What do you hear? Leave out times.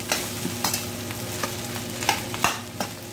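Fried rice sizzling in a metal frying pan as a metal spatula stirs and scrapes through it, with frequent sharp clicks and taps of the spatula against the pan. A steady low hum runs underneath.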